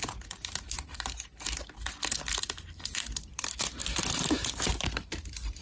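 Foil trading-card pack wrapper crinkling and tearing as it is opened, then the stack of cards sliding and rustling in the hands, with scattered sharp crackles, the loudest about three and a half seconds in.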